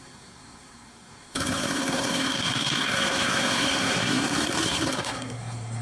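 Turning gouge cutting a green fir blank spinning on a wood lathe, rough-turning it round. The cutting starts suddenly about one and a half seconds in, stops for about a second near five seconds leaving only the lathe's steady hum, then starts again.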